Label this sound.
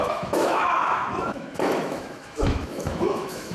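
body falls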